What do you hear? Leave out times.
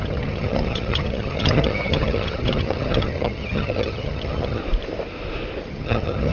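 Rubbing, rumble and scattered knocks of a body-worn camera jostled against costume and gear as the wearer walks, with wind on the microphone.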